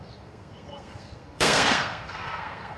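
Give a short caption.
12-gauge trap shotgun firing outdoors.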